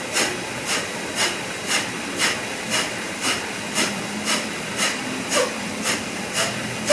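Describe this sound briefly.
Kapalabhati breathing.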